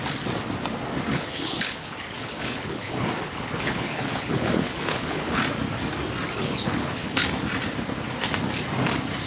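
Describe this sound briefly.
Hummingbirds at a nectar feeder giving many short, high squeaky chips and twitters, with the whir of their wings as they hover and chase each other. A thin steady high tone runs underneath.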